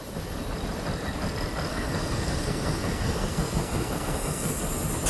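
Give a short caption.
The 150 Case steam traction engine working under load on the plow.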